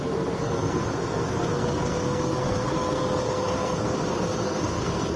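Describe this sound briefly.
Passenger train hauled by an EP09 electric locomotive rolling past close by while braking into the station.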